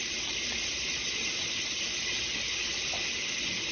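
Half a stick of butter melting and sizzling in hot oil left over from frying chicken in a skillet: a steady, even hiss.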